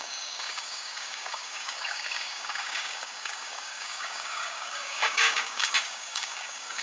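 Crickets chirring steadily with soft footsteps on a path. A short cluster of louder knocks comes about five seconds in.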